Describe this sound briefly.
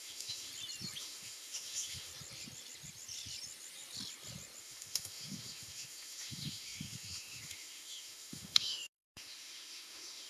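Outdoor bush ambience: a high, even insect trill with buzzing, scattered short bird chirps, and occasional low bumps and rustles.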